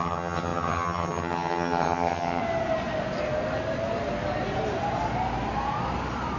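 An emergency vehicle's siren wailing slowly, its pitch rising and falling about once every six seconds.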